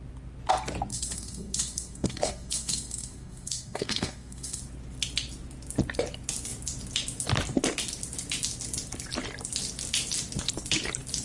Blood Gush Waterfall
Blood gushing fall to concrete floor; created by pouring a water/corn syrup mixture onto my foley artist's arm over a concrete drain.
Towards the end you can hear my foley artist start laughing because the mixture was splashing everywhere lol... Still a great clip and we used it in a horror slasher film to simulate blood gush from a stabbing.